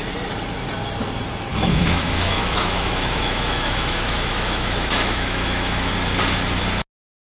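Steady low hum of machinery running on a construction site, growing louder about one and a half seconds in, with two sharp knocks later on; it cuts off suddenly about six and a half seconds in.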